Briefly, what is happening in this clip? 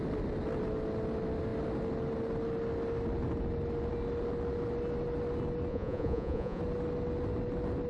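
Sport motorcycle engine at steady cruising speed under heavy wind rush on the microphone.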